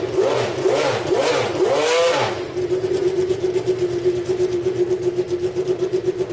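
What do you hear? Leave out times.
The 1991 McLaren-Honda MP4/6's 3.5-litre Honda V12 running while stationary.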